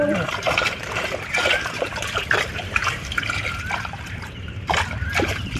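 Pond water splashing and trickling as a fishing net is dragged through it and lifted. The sound is uneven, made up of many small splashes.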